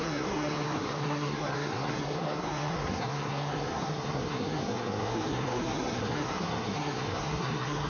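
An engine running steadily at a constant low pitch, under a steady hiss.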